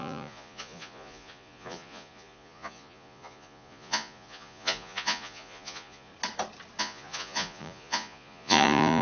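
An acoustic guitar chord rings and dies away, followed by a quiet stretch of scattered light clicks and taps at uneven intervals. Near the end, acoustic guitar strumming starts loudly.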